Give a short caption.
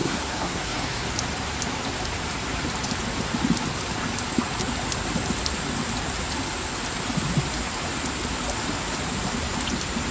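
Water drops pattering steadily, many small drops with now and then a heavier one.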